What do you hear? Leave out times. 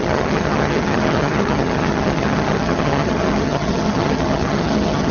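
Multirotor drone's motors and propellers buzzing steadily from close by.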